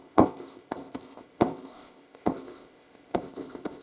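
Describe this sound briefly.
Marker writing on a whiteboard.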